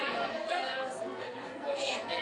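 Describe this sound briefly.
Indistinct speech and the chatter of several voices in a large room.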